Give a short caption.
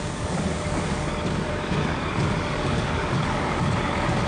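A Nordjyske Jernbaner Alstom Coradia LINT diesel multiple unit running in along the platform, its engine and running noise a steady rumble that grows slowly louder as it comes close.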